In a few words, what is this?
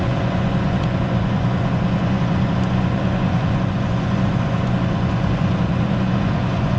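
fire truck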